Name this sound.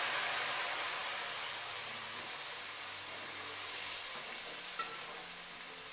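sizzling oil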